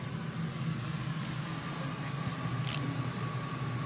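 Camper trailer air conditioner running: a steady low hum, with a faint thin steady tone joining about a second in.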